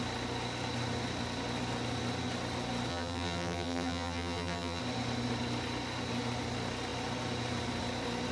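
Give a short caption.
Drill press running steadily while it drills into a wax crayon: an even motor hum with a thin high whine above it.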